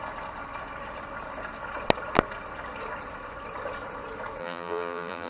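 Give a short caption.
Water heating in an aluminium saucepan on an electric coil burner, a steady hiss with light bubbling.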